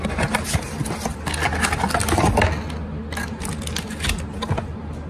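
Trading cards and card packs being handled: light, irregular rustling and tapping.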